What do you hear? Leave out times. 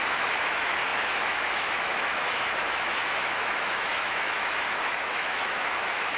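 Theatre audience applauding as the lead actor makes his entrance.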